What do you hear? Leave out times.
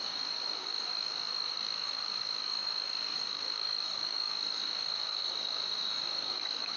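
Crickets trilling in a faint, steady, high-pitched chorus.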